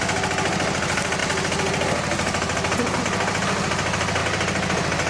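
Engine of a Yağmur YET-510 walk-behind garden tiller running steadily as it is driven along, a rapid even beat of firing strokes.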